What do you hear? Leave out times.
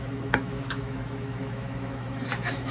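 Chef's knife sawing back and forth through raw beef on a plastic cutting board.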